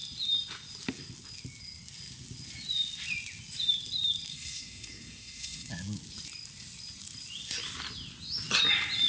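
Small twig fire crackling faintly under a singeing carcass, with short, high, downward-gliding bird chirps repeating in the background and a louder flurry of chirps near the end.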